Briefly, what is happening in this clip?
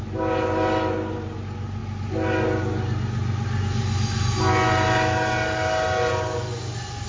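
Horn of a Canadian National freight train's lead diesel locomotive sounding about nine chord blasts, some long and some short, which the uploader takes as a horn salute. Under the horn.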